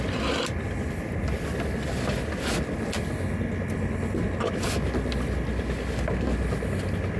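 A boat engine running steadily as a low hum, with scattered sharp knocks and clicks over it.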